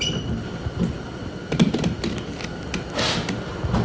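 Fillet knife slicing a walleye fillet away from its rib cage: a scatter of small, crisp clicks and ticks, with a short scraping rasp a little past three seconds in.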